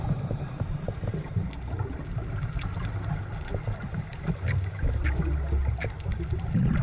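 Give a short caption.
A scuba diver's exhaled bubbles gurgling out of the regulator, heard underwater.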